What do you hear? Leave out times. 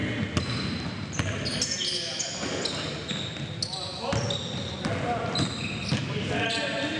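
Sounds of a live indoor basketball game: the ball bouncing on the gym floor, sneakers squeaking on the hardwood, and players calling out, all echoing in a large gym.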